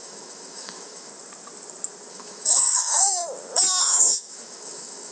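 Infant vocalising: two loud, high-pitched squeals with rising-and-falling pitch about three and four seconds in, and a short burst near the end.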